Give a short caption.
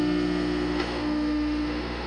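JASSY 20-bar capsule espresso machine: a click.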